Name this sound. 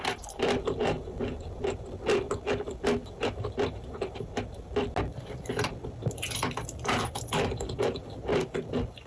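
chalk chewing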